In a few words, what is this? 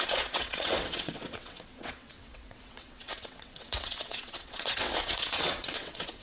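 card pack wrapper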